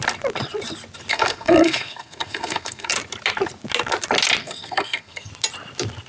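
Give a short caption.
Irregular plastic clicks and rattles of wiring-harness connectors and clips being handled and unplugged by hand, with a few sharper clicks.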